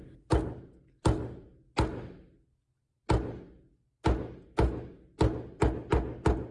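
Claw hammer pounding flowers through wax paper on a wooden board, a series of sharp knocks, each with a short ring. A few slow, spaced strikes come first, then after a pause about ten quicker ones in the second half. This is the pounding that crushes the petals and prints their pigment onto the paper.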